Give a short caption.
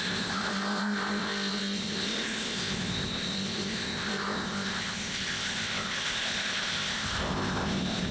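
DJI F450 quadcopter's electric motors and propellers droning steadily, heard from the camera mounted on the frame; the pitch wavers slightly now and then.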